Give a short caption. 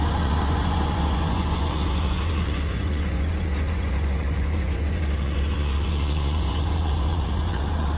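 John Deere 5405 tractor's diesel engine running steadily under load while driving a rotavator through the soil, a constant low drone.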